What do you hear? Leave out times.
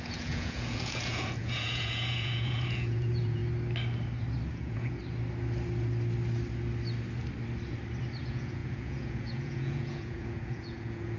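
Steady low rumble and hum of a running engine or machine.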